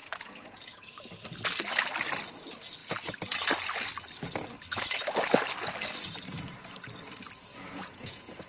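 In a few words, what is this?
fish splashing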